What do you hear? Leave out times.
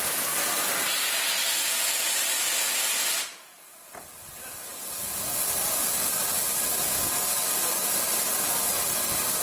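Steam hissing loudly from a standing LNER B1 steam locomotive, 61264, as steam blows out low at the front by its cylinders.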